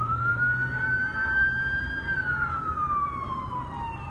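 Police patrol car siren sounding a wail: the tone climbs quickly near the start, holds high for about two seconds, then falls slowly.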